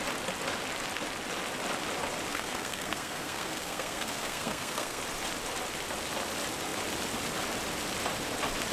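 Hail falling steadily onto wet concrete pavement: a dense, even patter of many small impacts.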